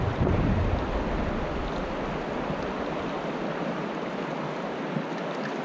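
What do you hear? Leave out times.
Rushing water.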